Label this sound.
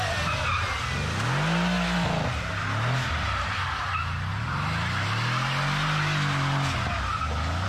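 car engine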